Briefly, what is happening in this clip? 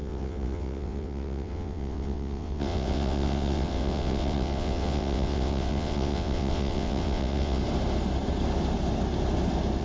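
Tractor-driven grain thresher running steadily, with the Fiat tractor's engine pulling it under load and a strong low hum.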